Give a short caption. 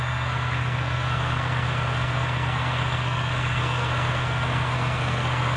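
Big articulated farm tractor's diesel engine running steadily, a loud low hum.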